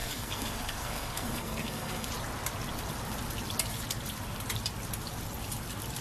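Scallion pancakes deep-frying in a wok of hot oil: steady sizzling with many small pops and crackles, a sharper crackle about three and a half seconds in as an egg goes into the oil.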